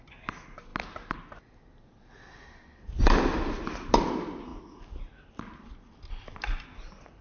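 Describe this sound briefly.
Tennis ball strikes and bounces on an indoor hard court, sharp knocks echoing in a large hall.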